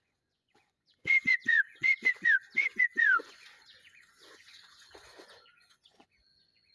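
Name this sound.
whistling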